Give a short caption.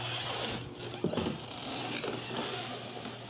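A door being opened and walked through.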